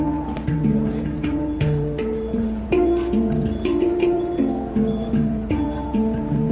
Murano, Venezia, Italie - Hang Drum in Murano
A man playing Hang Drum in Murano, Zoom H6